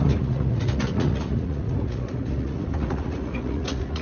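Historic electric tram running on its rails, heard from inside the wooden car: a steady low rumble with scattered clacks and rattles.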